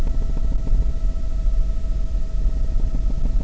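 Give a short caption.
Helicopter in flight heard from inside the cabin: a loud, steady low rumble of rotor and engine with a steady high whine above it.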